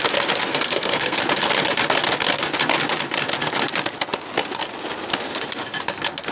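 Popcorn popping rapidly inside a foil-domed stovetop popcorn pan on a portable gas stove: a dense crackle of pops that thins out over the last few seconds as the batch nears the end.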